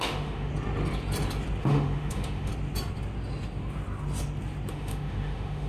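Rope rustling and being pulled tight around two wooden sticks while a lashing is tied, with scattered small clicks of handling. Two sharp knocks of the sticks stand out, a light one just under half a second in and a louder one about two seconds in.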